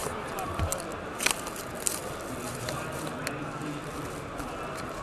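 Cardboard trading card box and foil packs being handled, with a few short crinkles and scrapes, over a steady murmur of crowd chatter.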